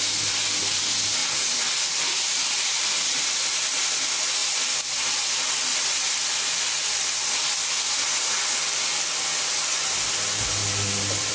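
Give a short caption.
Steady sizzle of mince-topped tortillas frying in a hot pan.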